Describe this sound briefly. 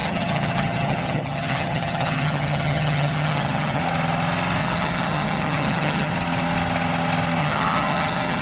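Ultralight trike's engine idling steadily with its pusher propeller turning.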